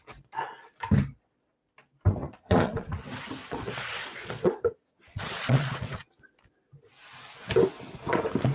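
Handling noise as a camera or phone is moved and repositioned: irregular rustles and knocks in several separate bursts, the longest near the end.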